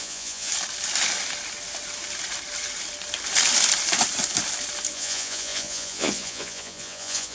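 Leaves and thin branches rustling and shaking as a young monkey climbs and hangs in a leafy tree, with louder crackling rustles about three and a half seconds in and again near six seconds.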